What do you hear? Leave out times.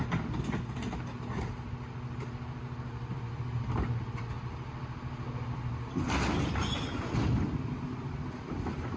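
Lodal EVO garbage truck's diesel engine running steadily.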